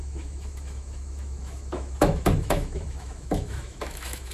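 A dog clambering up onto a wooden picnic bench and table: a cluster of knocks and thumps on wood about one and a half seconds in, lasting a couple of seconds.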